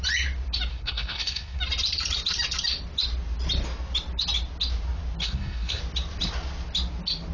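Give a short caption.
Zebra finches in a cage calling.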